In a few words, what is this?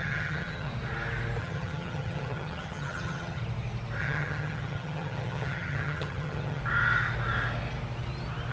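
crow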